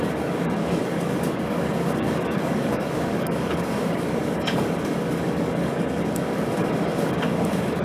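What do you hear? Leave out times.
Steady drone of a 2007 Scania K270 diesel city bus cruising on a motorway, heard inside the bus: engine hum under road and tyre noise.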